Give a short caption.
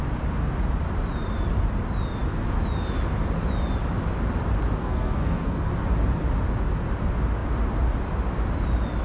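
Steady low rumble of distant city traffic.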